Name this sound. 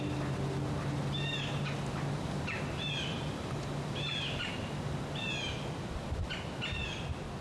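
bird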